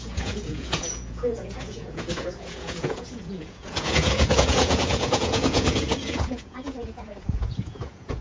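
Small plastic wheels of a child's toy stroller knocking and clicking as it is pushed over a floor. From about four seconds in comes a louder, dense rattle for two or three seconds as the wheels roll across the gaps between wooden deck boards.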